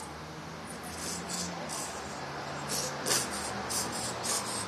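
Plastic mustard squeeze bottle sputtering: a series of short hissing spurts of air and mustard, about seven or eight over a few seconds, over a low steady hum.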